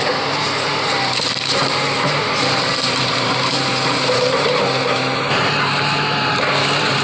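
Komatsu hydraulic excavator's diesel engine running steadily under load as its bucket pushes over trees, with branches and wood cracking and splintering. A sharp crack comes about a second in, and more cracking near the middle.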